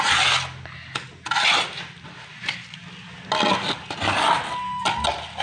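Trowel scraping and spreading wet mortar over a concrete column in several short rasping strokes.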